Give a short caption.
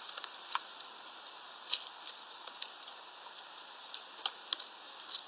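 Finches pecking at a mesh peanut feeder and cracking seed.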